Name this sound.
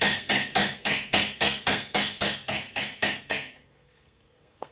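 hammer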